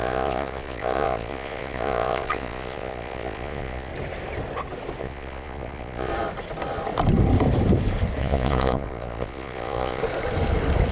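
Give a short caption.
Wind buffeting the microphone over the rush of water around a Sunfish sailboat under way.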